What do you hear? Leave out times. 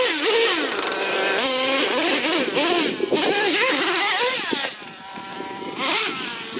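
Traxxas T-Maxx nitro RC truck's modified 3.3 two-stroke glow engine with a drilled-out resonator pipe, revving up and down over and over as it is driven, with a few short spells of steady high-pitched running.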